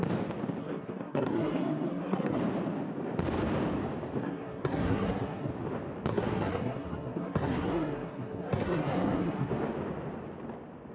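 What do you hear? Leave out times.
Aerial firework shells bursting in a rapid series.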